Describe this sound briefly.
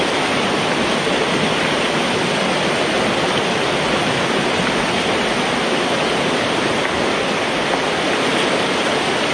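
Backed-up floodwater rushing steadily through a culvert pipe as a beaver dam blocking it is cleared, heard from inside the pipe.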